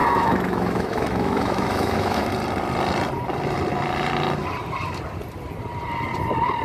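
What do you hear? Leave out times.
Classic Chevrolet C10 pickup running an autocross cone course, its engine revving up and falling back between corners. The tires squeal several times in the turns.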